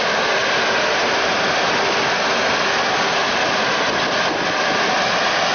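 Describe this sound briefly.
Kubota DR575 five-row combine harvester running while cutting rice.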